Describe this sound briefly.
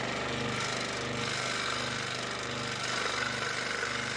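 Scroll saw running with a Pegas number 5 spiral blade, nibbling back and forth along the cut edge of 3 mm plywood to trim it up to the line.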